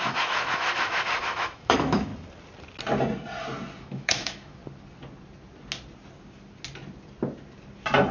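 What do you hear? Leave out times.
A frying pan scraped and shuffled on the top of a cast-iron wood stove.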